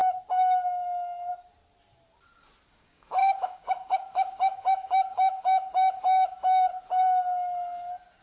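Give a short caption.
Zebra dove of the Thai 'Bangkok' strain (perkutut bangkok) cooing in three phrases.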